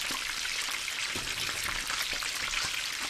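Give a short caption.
French fries deep-frying in hot oil: a steady, dense sizzle full of fine crackles.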